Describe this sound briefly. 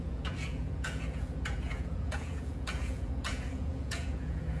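Steel trowel scraping in short strokes over wet green Venetian plaster on a sample board, about ten strokes in quick succession.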